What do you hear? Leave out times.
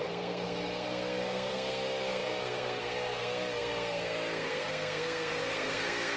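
Multi-engine modified pulling tractor running flat out under load.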